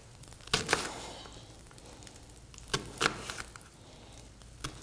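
Chef's knife slicing through a red onion and clicking on a wooden cutting board: three pairs of crisp cuts about two seconds apart.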